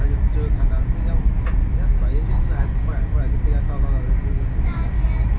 Taiwan High Speed Rail - Train speed up
Train speed up, Sony PCM D50 + Soundman OKM II